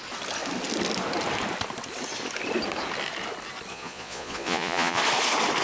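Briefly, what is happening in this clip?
An elephant splashing in shallow muddy water.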